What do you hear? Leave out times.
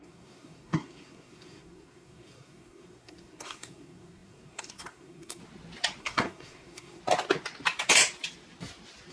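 Clicks and knocks of a clear plastic shaker bottle being handled and closed.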